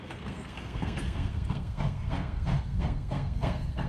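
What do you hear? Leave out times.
Steam locomotive running under steam.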